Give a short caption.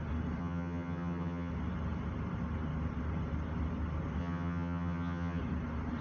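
Kitchen range-hood extractor fan running with a steady low hum.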